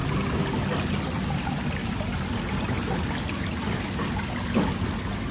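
Water running and splashing steadily as it overflows the edges of seafood display tanks, with a low steady hum beneath.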